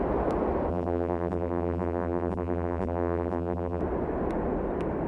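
A steady, low rumbling noise with faint ticks about twice a second.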